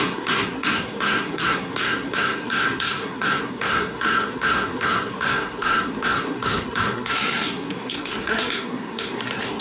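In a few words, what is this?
hammer on anvil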